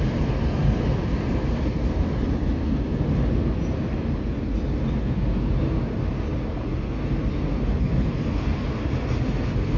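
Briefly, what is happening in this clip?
Autorack freight cars of a CSX train rolling steadily past: continuous noise of steel wheels on rail.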